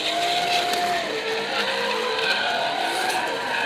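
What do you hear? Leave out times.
Nissan S15 Silvia's turbocharged 2JZ-GTE straight-six revving up and down hard through a drift, with tyres squealing and skidding, heard from inside the cabin.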